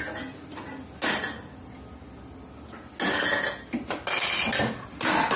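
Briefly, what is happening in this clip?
Small toy pots and pans clattering as a baby bangs them and knocks them against a play kitchen and the floor: irregular clangs and knocks in short bunches, with quiet gaps between them.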